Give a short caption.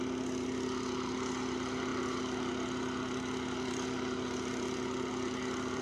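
A small engine running steadily, a constant hum that does not change in pitch or level.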